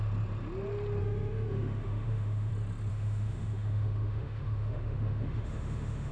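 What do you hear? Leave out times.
Fishing boat's engine running with a steady low hum.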